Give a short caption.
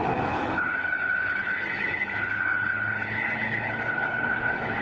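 Ambulance pulling away with its engine and road noise.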